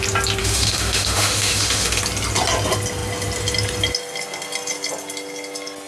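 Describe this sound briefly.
Ivy gourd and French beans deep-frying in hot oil in a kadhai.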